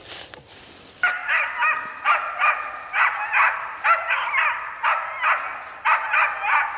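Hunting dog barking at a downed wild boar, steady repeated barks at about two a second, starting about half a second in.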